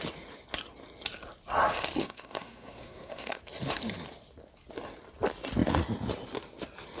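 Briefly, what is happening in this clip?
Close-miked eating of a KFC fried chicken burger: biting and chewing, with irregular crunches from the crispy coating and wet mouth clicks.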